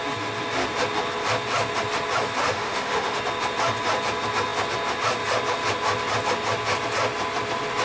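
HevORT 3D printer's XY gantry, driven by Teknic ClearPath servo motors, making fast short moves at 20,000 acceleration: a steady whine of several tones, with quick, uneven surges of motor and belt noise a few times a second as the head snaps through changes of direction.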